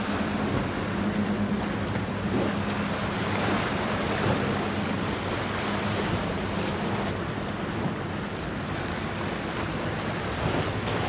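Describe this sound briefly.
Wind buffeting the microphone over the noise of churning water and waves.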